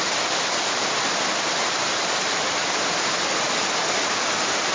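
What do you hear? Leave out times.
Steady rush of a mountain river flowing over rocks.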